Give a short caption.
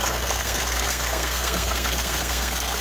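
Steady rush and gurgle of pond water, from the airlift circulator's outflow bubbling at the floating garden pad and a small rock waterfall, over a low steady hum.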